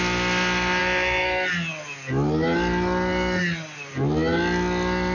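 Maruyama BIG M KC20NX 20cc brush cutter engine revving hard. It is held at high speed, drops back to idle twice, and each time revs straight up again. It runs smoothly, which the seller says sounds no different from a new engine.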